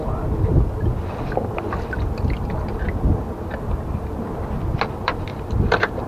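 Screwdriver driven with pliers against oyster shells on a rock, prying oysters loose: scattered sharp metal-on-shell clicks and taps, with louder strikes about four and a half and five and a half seconds in, over a low wind rumble.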